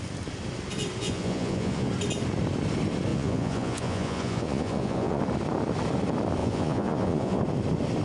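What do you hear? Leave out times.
Wind buffeting a helmet headset microphone on a moving motorcycle: a loud, unsteady rushing noise.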